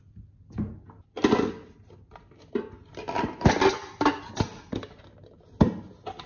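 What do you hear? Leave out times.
Glossy slime being stretched, twisted and folded by hand, giving irregular sticky clicks and crackling pops.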